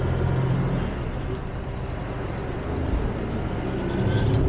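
Mercedes-Benz Actros truck's diesel engine running under way, heard from inside the cab with road noise; the low engine drone eases off in the middle and builds again near the end.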